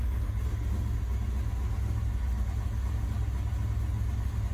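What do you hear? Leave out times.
1969 Chevelle SS 396 big-block V8 on Holley Terminator Stealth fuel injection, idling steadily at about 930 rpm with a deep, even rumble.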